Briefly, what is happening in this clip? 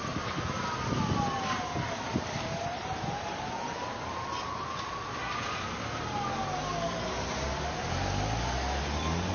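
Emergency-vehicle siren wailing.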